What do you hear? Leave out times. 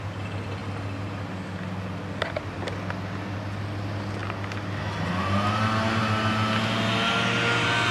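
A motor engine running steadily in the background.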